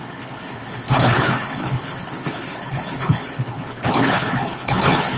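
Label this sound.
computer mouse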